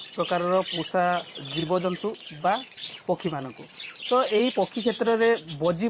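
A flock of budgerigars chirping and chattering steadily, mixed with a man talking.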